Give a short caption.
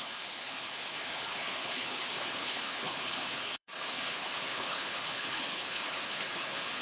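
Large sawmill band saw cutting lengthwise through a teak log on a moving carriage: a steady, loud sawing noise of blade through wood.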